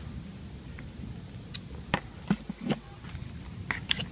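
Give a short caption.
Light clicks and taps of a long screwdriver and alternator parts being handled and set down on cardboard.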